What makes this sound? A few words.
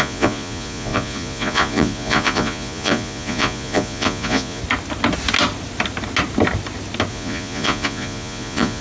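washing machine dial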